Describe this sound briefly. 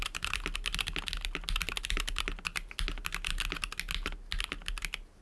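Fast, continuous typing on a KBD67Lite R2 gasket-mount mechanical keyboard with C³EQUALZ Tangerine linear switches and a polycarbonate plate: a dense, unbroken stream of keystroke clacks.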